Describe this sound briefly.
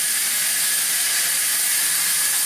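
Band saw running and cutting through a timber plank: a steady, unbroken hiss of the blade in the wood with a thin, constant high whine.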